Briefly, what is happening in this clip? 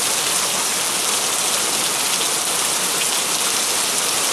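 Steady rain, an even unbroken hiss with faint scattered drop ticks.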